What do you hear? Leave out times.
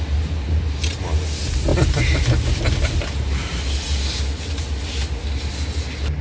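Steady low rumble of a chairlift ride.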